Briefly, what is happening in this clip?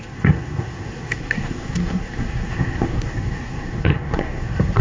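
Aerial firework shells bursting.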